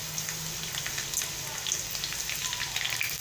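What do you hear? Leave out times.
Chopped garlic and cumin seeds sizzling in hot oil in a thick aluminium kadhai.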